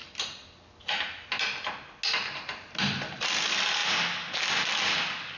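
Cordless drill/driver with a long socket extension backing out a bolt on an ATV's front frame: a string of sharp clicks, then two longer spells of running about three and a half and four and a half seconds in.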